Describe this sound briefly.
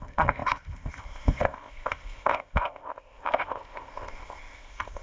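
Choppy sea water slapping and splashing over a camera held at the surface, in irregular bursts.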